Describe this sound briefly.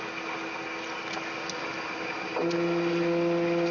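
A few light clicks of small parts being handled.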